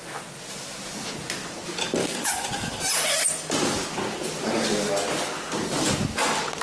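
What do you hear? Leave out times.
Hydraulic pump motor of a 1980 KONE platform lift humming steadily while the platform travels.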